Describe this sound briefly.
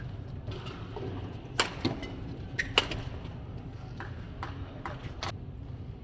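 Badminton rally.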